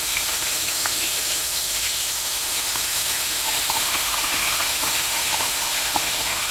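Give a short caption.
Whole Indian mackerel frying in hot canola oil in a steel wok: a steady sizzle with many small crackling pops as the fish are laid in.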